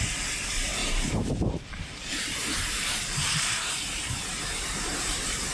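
High-pressure fire hose nozzle (SRKU-2VD3 on a high-pressure reel) spraying a water fog with a steady hiss. The hiss drops out briefly about one and a half seconds in, just after a few low knocks, then starts again.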